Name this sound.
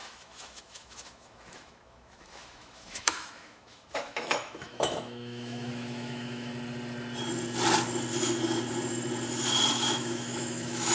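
lathe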